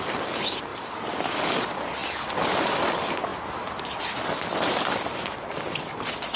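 Rustling and flapping of a carp-fishing bivvy's fabric skin as it is hauled and spread over its frame, with a single sharp click a little before four and a half seconds in.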